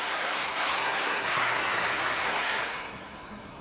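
Large crowd answering a spoken Islamic greeting together, many voices merging into one loud wash that dies away about three seconds in.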